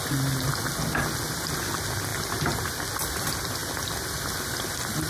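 Goat meat sizzling in hot oil in a frying pan: a steady crackling hiss with a few sharp pops.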